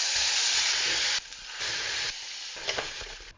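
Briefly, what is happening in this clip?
Kitchen knife chopping cucumber on a wooden cutting board in quick strokes.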